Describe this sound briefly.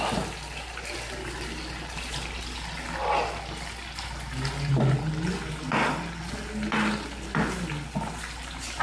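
A ladle stirring sardines and rice noodles in broth in a pan, with scattered sharp clinks and scrapes against the pan. The clinks are irregular.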